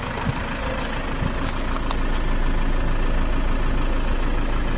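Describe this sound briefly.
Fiat Ducato's 3.0-litre diesel engine idling steadily.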